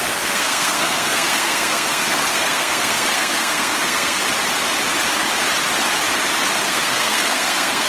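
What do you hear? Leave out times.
Swift river rushing and churning over a stony bed: a steady, even rush of white water.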